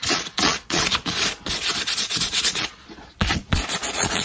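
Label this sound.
sandpaper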